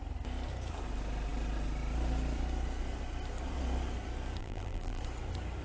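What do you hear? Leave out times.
Motorcycle engine pulling away.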